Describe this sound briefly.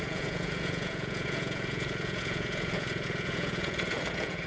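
Quarter midget race car's single-cylinder engine running steadily on track, heard close from on board the car, its pitch holding nearly even throughout.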